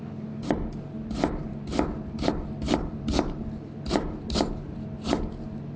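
Kitchen knife slicing peeled ginger thin on a cutting board: a dozen crisp knocks of the blade on the board, about two a second, starting a little under half a second in.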